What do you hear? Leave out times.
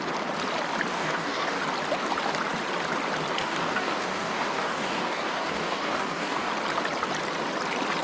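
Small, shallow mountain stream running over rocks: a steady rushing of water with fine trickles and small splashes.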